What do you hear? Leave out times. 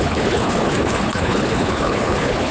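Shallow creek running over rocks: a steady rush of flowing water.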